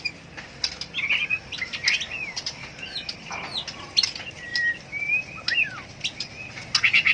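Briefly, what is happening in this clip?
Several caged white-rumped shamas (murai batu) singing: many short whistled phrases, chirps and trills from more than one bird, sometimes overlapping, with sharp clicks mixed in.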